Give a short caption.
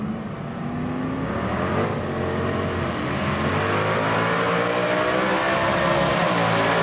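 Drag-race cars' engines revving and accelerating hard down the strip in a few short cuts, the pitch climbing as they launch and dropping away as they pass. Crowd voices and shouting run underneath.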